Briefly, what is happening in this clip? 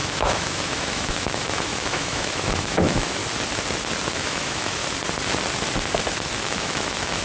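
Steady hiss of an old optical film soundtrack, with a few scattered soft clicks and thumps.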